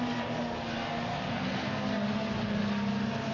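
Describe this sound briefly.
Engines of historic saloon race cars running hard as a close pack drives past, a dense mix of engine notes rising and falling as the cars come and go.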